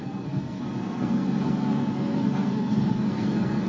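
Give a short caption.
Tour bus engine running steadily, a low drone, in old location sound played back over a room's loudspeakers.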